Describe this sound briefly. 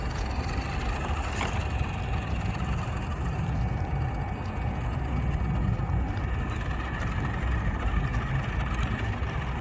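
A 1/10-scale RC mini pickup truck driving, its electric motor and gears giving a steady whine. Its tyres crackle over dry fallen leaves and dirt.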